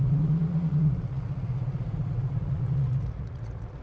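1975 AMC Hornet's 304 V8 running under way, heard from inside the cabin as a steady low hum with road noise; the note dips slightly about a second in and drops off near the end. Light rattles and squeaks from the old car's body and interior come through with it.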